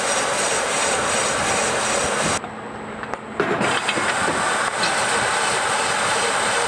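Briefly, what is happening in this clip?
Haven Model 922 tube end finisher running, its spindle cutters machining the ends of metal tubes fed along its roller conveyor.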